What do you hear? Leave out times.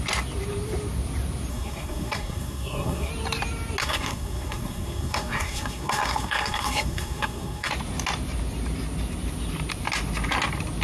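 Hard plastic parts of a battery-operated toy cow being handled and fitted together: scattered sharp clicks and knocks.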